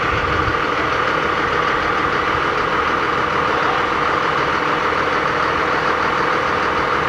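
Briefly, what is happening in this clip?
Diesel engines of a dump truck and a skid-steer loader running steadily with a constant hum.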